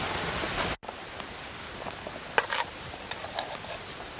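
An even hiss that cuts off suddenly about a second in, followed by a few light, scattered clicks and taps over faint background noise.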